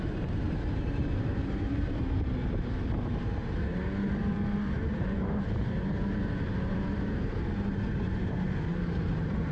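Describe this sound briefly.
Snowmobile engine running hard along a trail.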